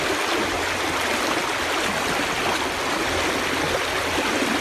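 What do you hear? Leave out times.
Fast river current rushing steadily and splashing over a cloth net held down in the flow.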